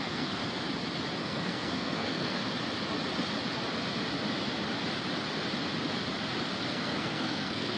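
Loud, steady rushing of a muddy flash-flood torrent of churning water.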